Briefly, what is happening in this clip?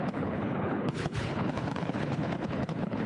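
Fireworks display: aerial shells bursting in a continuous barrage, many bangs and crackles overlapping without a break.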